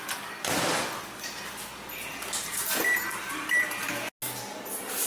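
Microwave oven door shut with a clunk about half a second in, followed by two short high beeps from the microwave about half a second apart.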